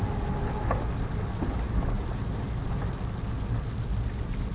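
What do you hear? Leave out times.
Car driving slowly on city streets, heard from inside the car: a steady low engine and road rumble, with a faint engine hum whose pitch drifts up and down as the car speeds up and slows, and a few faint ticks.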